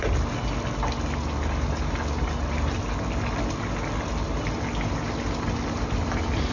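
Pork stew simmering in a pan with a steady bubbling hiss, while a metal spoon stirring it clinks against the pan a few times.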